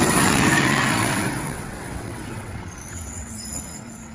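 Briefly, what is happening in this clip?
Diesel Labrie Automizer side-loading garbage truck working a street.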